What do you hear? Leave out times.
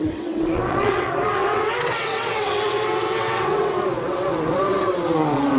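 Zastava 750 hill-climb car with a Suzuki GSX-R 1000 inline-four motorcycle engine, revving high as it drives up through bends. The pitch rises under acceleration and drops at gear changes and lifts.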